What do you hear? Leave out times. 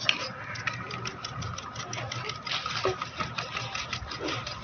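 Flour being sifted through a metal sieve that is tapped over and over by hand: a fast, uneven run of light clicks and rattles.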